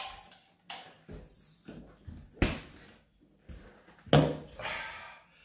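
Handling sounds at a stainless French-door refrigerator as it is searched and its doors are shut: a few scattered knocks and clicks, the sharpest one about halfway through.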